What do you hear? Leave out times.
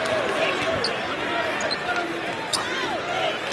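Basketball gym ambience: sneakers squeaking on the court in many short chirps, a ball bouncing now and then, and a murmur of crowd voices.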